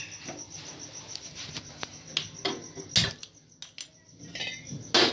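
A few sharp metallic knocks and clinks as a steel cooking pot is handled over a lit gas stove, the loudest about five seconds in. A cricket chirps steadily underneath.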